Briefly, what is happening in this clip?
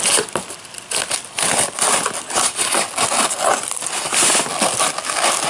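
Scissors cutting through packing tape on a cardboard box: a long run of irregular snips and scrapes, denser and louder in stretches, with short pauses between.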